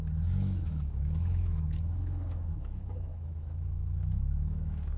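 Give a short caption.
Lada Niva's engine running under load while the 4x4 crawls off-road, its note rising and falling with the throttle, heard from inside the cab.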